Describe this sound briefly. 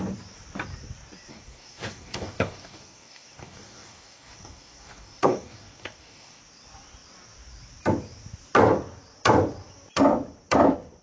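Machete chopping into a round wooden pole. A few scattered blows come first.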